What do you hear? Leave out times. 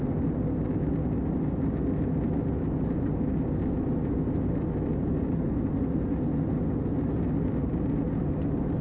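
Steady cabin noise of an Airbus A320-214 in descent, heard inside the cabin: the CFM56 engines and the rush of air over the fuselage make an even, deep noise with a steady hum under it, unchanging throughout.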